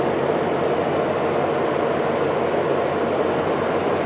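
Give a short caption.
Steady, even drone of a passing container ship's engines and machinery.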